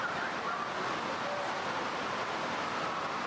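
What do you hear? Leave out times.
Steady rushing din of an indoor water park: running water with a few faint, distant voices rising and falling.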